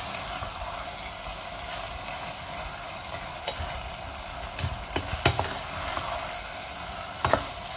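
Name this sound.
frying pan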